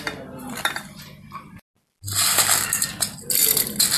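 Small, light objects falling into a steel jar: first a few faint clicks as garlic cloves drop in, then a rattling patter of coriander seeds being tipped in from a steel bowl. There is a brief dead silence about two seconds in.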